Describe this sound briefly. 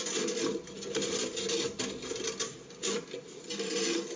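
Thin nichrome wire being pulled and threaded through the metal frame of an ice maker's cutter grid: irregular light metallic ticks, clicks and rubbing.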